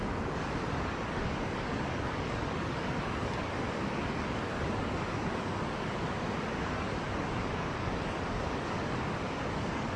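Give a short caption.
Steady rush of river water flowing, an even, unchanging noise.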